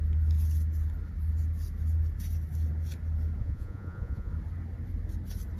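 Small crochet hook working through the stitches of a crocheted yarn piece: faint scratchy rustles and light ticks, scattered and irregular, over a low steady hum.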